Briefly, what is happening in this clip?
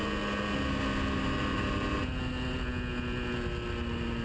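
Aprilia RS 50's 50 cc two-stroke single running at steady high revs on the road, over a constant wind rush. Its pitch sags slowly and jumps or dips briefly a few times as the throttle and gears change.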